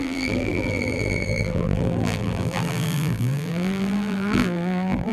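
Rally car passing close at speed. Its engine note falls, then climbs again as it accelerates past, with a few sharp pops along the way.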